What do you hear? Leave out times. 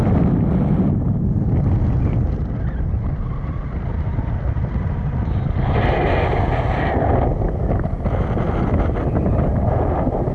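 Airflow of a paraglider in flight buffeting the camera's microphone.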